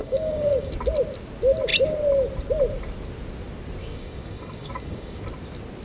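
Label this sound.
bird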